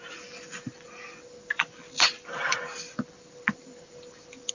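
A few faint, separate clicks and taps spread over the pause, the sharpest about one and a half seconds in, over a faint steady hum.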